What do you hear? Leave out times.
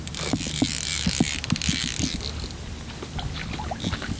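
Water splashing as a hooked largemouth bass is landed and lifted from the surface.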